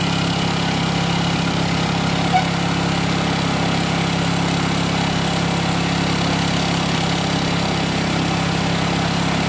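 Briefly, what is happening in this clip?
Hero Glamour 125's air-cooled single-cylinder four-stroke engine running warm at a fast idle. Its speed climbs from about 2,500 to about 4,000 rpm as the carburettor air screw is turned to find the highest-idle point, which sets the mixture for better mileage.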